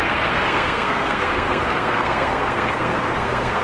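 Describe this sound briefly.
Heavy rain falling in a steady hiss, with a low hum of traffic underneath.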